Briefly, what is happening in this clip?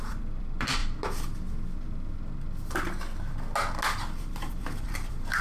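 Hands handling a cardboard box of trading cards and the cards themselves: scattered soft rustles, slides and light taps at irregular moments, with short pauses between them.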